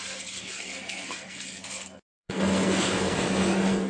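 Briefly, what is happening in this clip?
Areca nut husking machine running, driven by a single-cylinder diesel engine: a steady engine drone under the scraping and rattling of dried nuts being husked in the drum.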